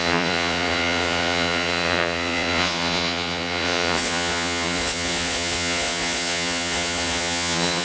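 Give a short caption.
KOTEC Newrun 7 CNC beam drilling machine drilling 22 mm holes in a steel box beam: the spindle runs steadily and the drill cuts through the steel.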